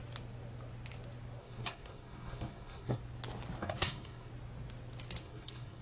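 Irregular small clicks and ticks of hard plastic and metal parts from a DVD player's disc-drive mechanism being pried apart and handled by hand, with one sharper snap about three and a half seconds in, over a steady low hum.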